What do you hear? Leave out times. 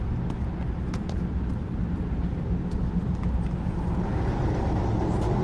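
A motor vehicle passing on a road.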